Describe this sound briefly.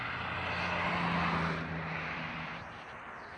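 A car driving past on the road.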